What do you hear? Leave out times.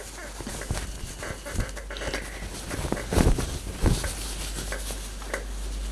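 A fabric apron being unfolded and handled: irregular rustling and flapping of cloth.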